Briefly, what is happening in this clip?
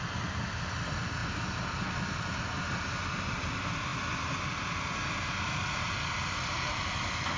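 Passenger train rolling slowly across a steel girder bridge: a steady low rumble of the diesel locomotive and the cars' wheels on the bridge, growing gradually quieter as the train moves on, with an occasional sharp click.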